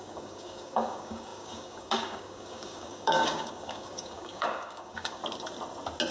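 Wooden spoon stirring chicken gravy in a large metal pot, knocking against the pot about once a second, then quicker, lighter scrapes and taps near the end.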